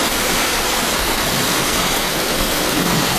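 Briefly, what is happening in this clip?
Steady rain with low rumbles of thunder swelling up now and then.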